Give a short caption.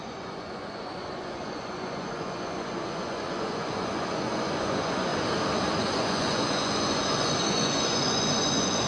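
Tōhoku Shinkansen train pulling into a station, growing louder as it comes in.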